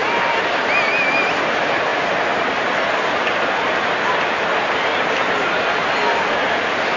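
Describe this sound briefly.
Steady murmur of a ballpark crowd, with a few faint calls from individual fans.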